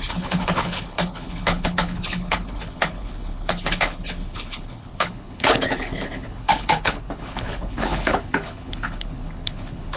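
Scattered clicks, knocks and light rattles of the pipe parts of a homemade spud cannon being handled and readied for firing, some knocks sharper than the rest.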